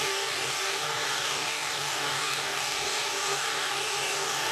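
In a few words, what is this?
quadcopter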